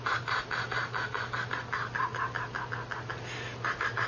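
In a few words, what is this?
breathing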